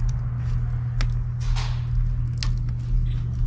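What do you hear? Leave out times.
Oak wood fire in an offset smoker's open firebox crackling as a fresh split starts to catch on hot coals: scattered sharp pops and crackles over a steady low hum.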